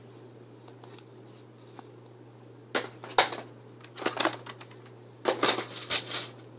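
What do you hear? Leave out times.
Foam darts being loaded into Nerf blasters, in sped-up footage: scattered sharp plastic clicks and short bursts of clattering, over a steady low hum.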